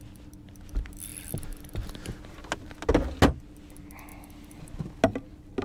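Knocks and thumps of someone moving about on a fishing boat's deck while playing a fish on a spinning rod, loudest around the middle, over a steady low hum.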